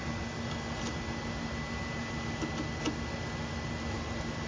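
Scattered light metallic clicks of a screwdriver loosening a screw on a UPS battery terminal block, the sharpest about three seconds in, over a steady electrical hum with a constant whine.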